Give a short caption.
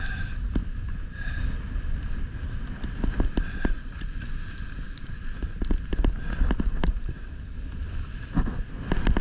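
Wind rushing over the microphone during a downhill ski run, with skis scraping and clattering over chopped, tracked-up snow.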